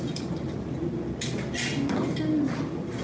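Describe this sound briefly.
Pair of butterfly knives clinking blade against blade.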